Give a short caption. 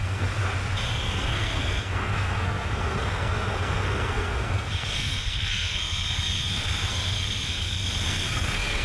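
Freefall wind rushing over a body-mounted GoPro action camera: a loud, steady buffeting roar of wind.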